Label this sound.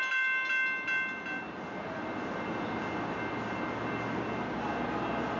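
crossing bell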